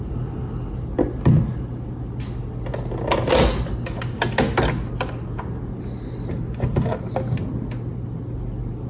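Hard plastic clicks from a Zonerich thermal receipt printer being opened: a sharp click about three and a half seconds in as the cover-release button is pressed and the latch lets go, then lighter clicks and knocks as the top cover is lifted open. A couple of faint handling clicks come before it, over a low steady hum.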